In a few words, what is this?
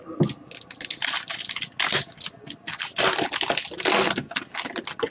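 card pack wrapper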